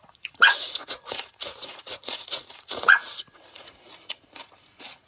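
Wet chewing and sucking on sauce-covered chicken feet: soft smacking and clicking throughout, with two louder slurps, one about half a second in and one past the middle.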